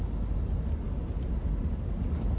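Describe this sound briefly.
Triumph Stag's 3.0-litre V8 and its tyres heard from inside the cabin while cruising: a steady low rumble that keeps an even pace throughout.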